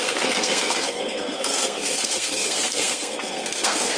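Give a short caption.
Old homemade corn sheller.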